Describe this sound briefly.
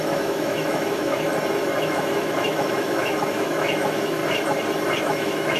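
Hotpoint FEW12 washing machine running with its drum turning on badly worn-out bearings: a steady, loud, rough rumbling.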